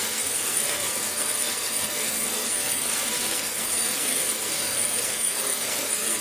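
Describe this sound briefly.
Small experimental helicopter turboshaft (gas turbine) engine running steadily: a loud, high-pitched turbine whine over an even rush of air and exhaust.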